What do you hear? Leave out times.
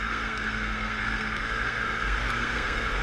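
Off-road vehicle engine running at speed across sand, heard from the rider's helmet camera.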